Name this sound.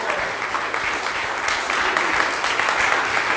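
applause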